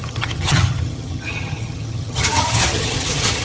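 A single sharp knock about half a second in, then a clear plastic produce bag rustling and crinkling as it is handled in the last second and a half.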